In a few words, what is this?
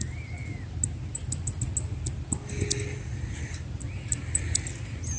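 finch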